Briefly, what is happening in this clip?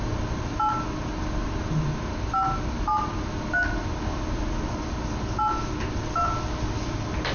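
Telephone touch-tone dialing: about ten short two-note keypad beeps at uneven intervals as a phone number is keyed in.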